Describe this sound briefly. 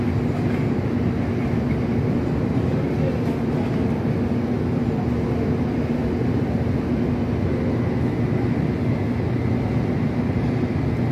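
A steady engine drone from heavy machinery running without a break, its pitch constant.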